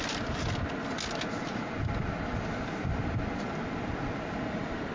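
Steady noise inside a vehicle's cabin with the engine idling, broken by a few brief rustles near the start and soft low thumps about two and three seconds in.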